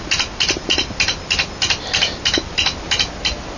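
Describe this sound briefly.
Small thermoacoustic heat engine model running on its residual heat after the burner is put out.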